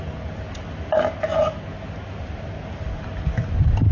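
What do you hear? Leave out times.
Kitchen knife chopping a shallot on a wooden chopping board: a single knock early, a dull low bump.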